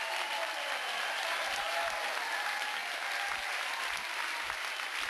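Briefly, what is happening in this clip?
Large crowd applauding steadily.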